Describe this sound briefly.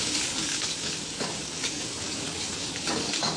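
Steady hiss of food and oil sizzling in a hot wok over a gas burner.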